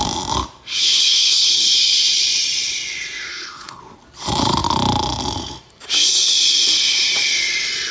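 A person imitating loud snoring: two snores, each a short rumbling in-breath followed by a long hissing out-breath that slowly fades away.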